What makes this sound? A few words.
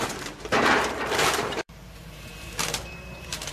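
car crushing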